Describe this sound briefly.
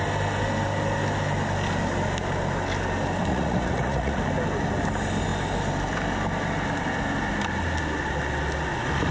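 Audio from a camera underwater on a scuba dive: a steady low rumble of water against the housing.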